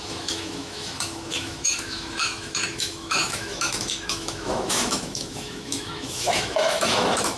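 Metal spoon clinking and scraping against a glass bowl while scooping rice: a long run of irregular light clinks, a few every second.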